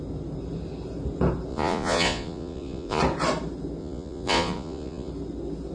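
Metal spoon clinking and scraping against a cooking pot and a glass baking dish as a thick cream is scooped and spooned out. There are a handful of short clinks and scrapes in three or four groups, over a stretch from about a second in to about four and a half seconds in.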